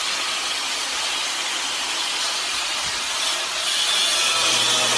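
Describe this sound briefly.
Angle grinder cutting a sheet-metal panel with an abrasive disc.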